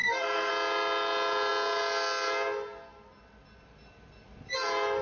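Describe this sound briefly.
Diesel locomotive's multi-note air horn blowing the grade-crossing signal, long, long, short, long.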